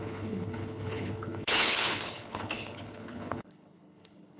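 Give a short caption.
Metal spoon stirring cornflour-coated chicken pieces in a plastic container over a steady low hum.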